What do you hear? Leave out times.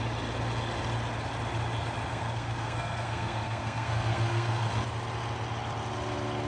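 New Holland Clayson 1545 combine harvester running steadily as it harvests rice: a constant low engine drone with its threshing machinery.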